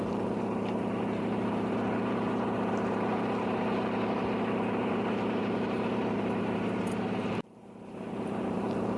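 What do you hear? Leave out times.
Single-engine propeller airplane flying past, its engine drone falling in pitch and fading out.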